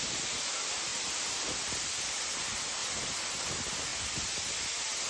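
Monsoon waterfall: heavy water pouring over a rock face and splashing onto the rocks below, a loud, steady rush.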